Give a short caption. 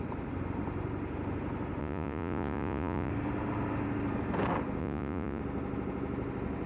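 Ford F-350 truck's Powerstroke V8 diesel engine running steadily as the truck pulls slowly along.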